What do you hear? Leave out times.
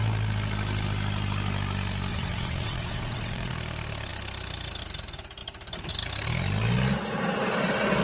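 Mahindra 575 tractor's four-cylinder diesel engine revving hard under heavy load as it drags a loaded sand trailer through deep, soft sand.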